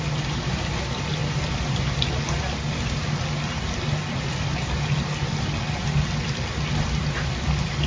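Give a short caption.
Gas wok burner running steadily under a large wok of water heating toward the boil, with a low, even rush and faint bubbling and small ticks from the water.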